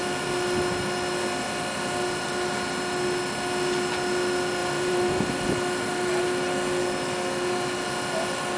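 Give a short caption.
Ship's machinery running with a steady hum of several held tones over a noise haze.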